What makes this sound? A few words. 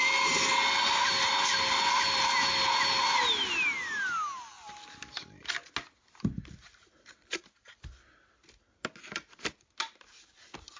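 stick vacuum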